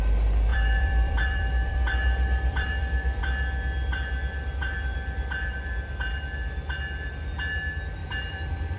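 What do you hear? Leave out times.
EMD F40PH-3C diesel locomotive running loud.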